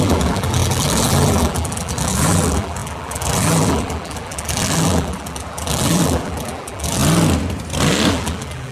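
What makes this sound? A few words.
car engine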